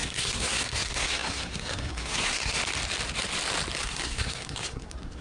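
Dry fallen leaves crackling and rustling close up as a hand works in the leaf litter to pick a morel mushroom, dying down about four and a half seconds in.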